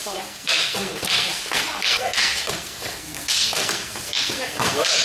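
Full-contact eskrima stick sparring: rattan sticks cracking against padded armor, helmets and each other in irregular sharp hits, roughly one or two a second, over background voices.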